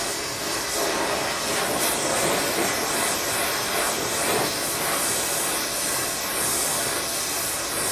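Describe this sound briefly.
Gas torch flame hissing steadily as it plays on a steel crank web, heating it to expand it for a shrink fit, swelling louder a couple of times.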